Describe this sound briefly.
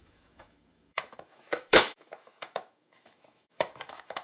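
Sharp plastic clacks and knocks of a press-down vegetable chopper as it dices green bell peppers, its lid slapping down through the blade grid and being opened again.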